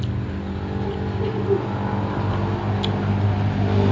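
An engine running steadily with a low hum, growing a little louder near the end, with a few faint clicks.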